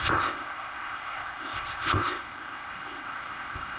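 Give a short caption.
Kitchen knife slicing a lemon into thin rounds on a plastic cutting board: sharp knocks of the blade meeting the board.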